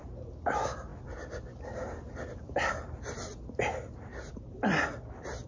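A man breathing out hard, one short sharp exhale about once a second, in time with his push-ups. The last, near the end, is the loudest and voiced, like a grunt of strain.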